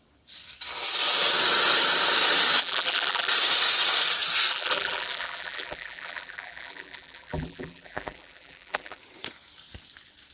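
Rice-flour and egg batter poured into a hot oiled aluminium frying pan, sizzling. The sizzle starts suddenly about half a second in, holds loud for a few seconds, then dies down gradually, with a few faint knocks near the end.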